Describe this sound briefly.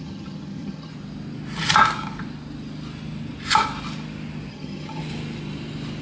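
Kitchen knife slicing small sweet peppers on a wooden cutting board: scattered sharp taps of the blade against the board.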